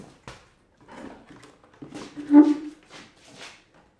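Dirt bike being heaved up onto a wooden stand on a tiled floor: knocks and scuffs of the bike and stand, with a short strained groan, the loudest sound, about two and a half seconds in.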